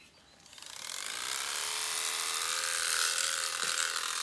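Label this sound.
sheep shears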